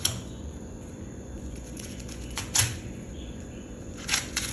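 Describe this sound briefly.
A few short clicks and knocks from a knife cutting a watermelon into wedges.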